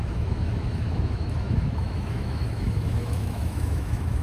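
Steady low rumble of outdoor ambience, with a fainter even hiss above it.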